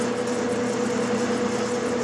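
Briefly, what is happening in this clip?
Clausing metal lathe running with a steady hum while a facing tool cuts the tapered V-groove of a pulley.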